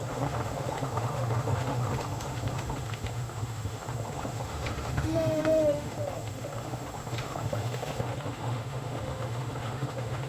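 Chicken gravy bubbling steadily in a cast-iron kadai on a gas burner, with many small pops and crackles.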